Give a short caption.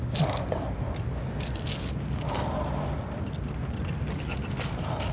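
Clothes rustling and shuffling as hands rummage through a packed suitcase, in irregular bursts.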